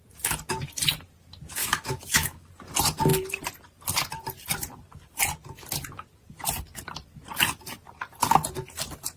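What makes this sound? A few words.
slime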